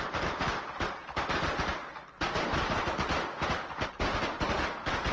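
Fireworks going off: a rapid, irregular run of sharp bangs and crackles, several a second.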